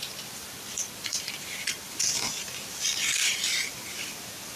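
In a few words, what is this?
rhinestone trim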